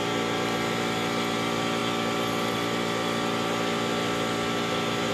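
A steady machine hum at an even pitch, unchanging throughout.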